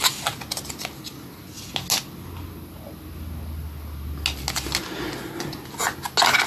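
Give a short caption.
Light handling noise of a plastic-wrapped USB-C cable and a cardboard box insert.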